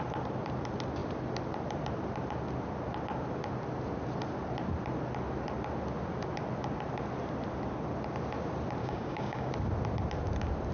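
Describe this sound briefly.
Three-toed woodpecker pecking at a conifer trunk.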